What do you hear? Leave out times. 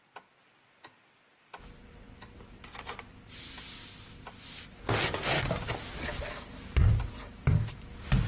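A clock ticking faintly and slowly in a very quiet room.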